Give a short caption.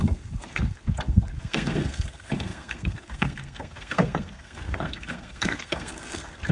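Wind buffeting the microphone and water lapping against a small boat on choppy water, with the splashing of a hooked fish thrashing at the surface. The noise comes in uneven gusts.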